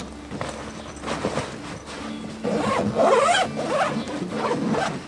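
Zipper of a Tragopan Tetras 500 camera backpack being pulled open and shut, with irregular rasping strokes and the rustle of gear being packed into it, loudest about two and a half to four seconds in.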